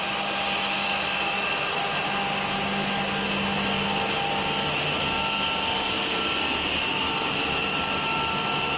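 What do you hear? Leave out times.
HOMAG Optimat KL 77 edge banding machine running: a steady whir of its motors with the rush of air through the dust-extraction hoses, and a few thin whining tones that come and go.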